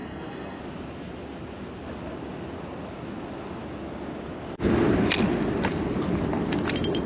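Steady wind and sea noise. About five seconds in it turns louder, with one sharp click and then a quick run of clicks near the end from a fishing reel as the rod is cast.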